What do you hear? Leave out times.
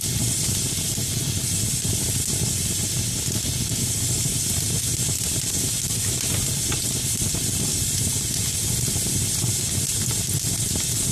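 Damp firewood burning in a fireplace: a steady hiss from moisture boiling out of the logs.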